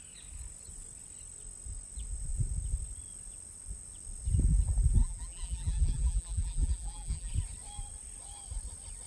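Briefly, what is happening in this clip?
Outdoor nature soundscape: wild birds calling in scattered chirps.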